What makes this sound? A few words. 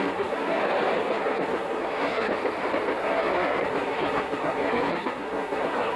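train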